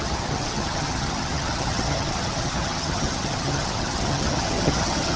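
Floodwater rushing from the open gates of a dam spillway, a steady, even rush of water. A single short thump about four and a half seconds in.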